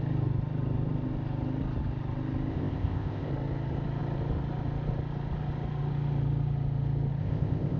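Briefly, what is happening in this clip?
Motorcycle ridden at road speed with heavy wind buffeting on the microphone.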